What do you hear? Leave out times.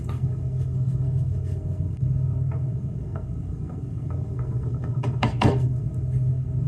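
Light clicks and taps of makeup brushes and cosmetics being handled, over a steady low room hum.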